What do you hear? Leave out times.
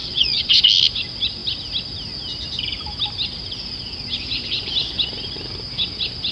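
Several wild birds chirping and calling over a steady high-pitched drone.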